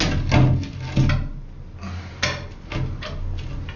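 Heavy rusted steel manhole cover being lowered onto the opening of a concrete sewage tank, giving a handful of separate metallic knocks and scrapes as it settles into its frame, over a steady low hum.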